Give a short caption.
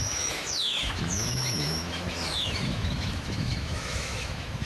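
Yellow-legged gull chicks peeping.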